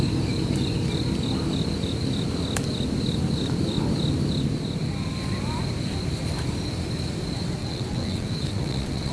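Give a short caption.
Insects calling.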